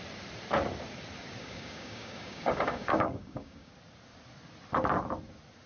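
Wooden planks knocking and clattering as they are handled: a single sharp knock, then two quick clusters of knocks, then a faint one.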